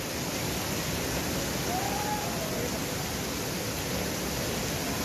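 Waterfall pouring into a rocky gorge, with spray falling like rain from the cliff face: a steady, even rush of water.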